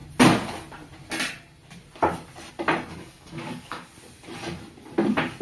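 A series of irregular knocks and bumps, the loudest about half a second in, with several smaller ones spread through the rest.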